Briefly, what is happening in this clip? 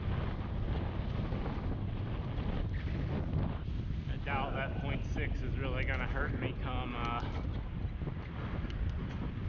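Wind buffeting the microphone of a camera riding on a moving bicycle: a steady low rumble.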